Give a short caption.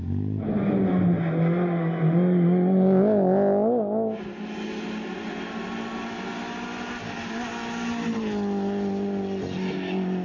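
Renault Clio rally car engine revving hard at racing speed, its pitch repeatedly climbing and dropping as it shifts gear and brakes for corners. The sound changes abruptly a few times as one pass gives way to another.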